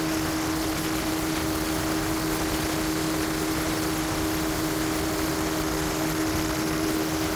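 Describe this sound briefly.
Jet ski engine running at a steady speed, a constant drone with no change in pitch, over a steady rushing noise.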